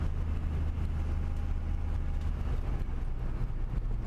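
Cummins 5.9-litre inline-six turbo diesel of a Dodge Ram pickup heard from inside the cab: a steady low drone with road noise while driving. The low rumble changes about three seconds in, during a second-to-third upshift test of the 45RH automatic.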